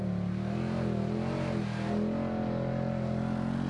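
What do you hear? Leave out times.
Nissan Y62 Patrol's V8 engine revving hard under load in soft sand, breathing through a 5-inch stainless snorkel; its pitch climbs and falls in repeated surges.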